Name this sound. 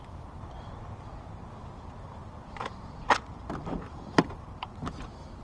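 footsteps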